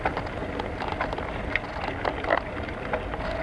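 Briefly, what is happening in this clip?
Bicycle rolling over a rough path and concrete paving slabs, picked up by a handlebar-mounted action camera: steady tyre and wind noise with frequent small rattles and knocks from bumps.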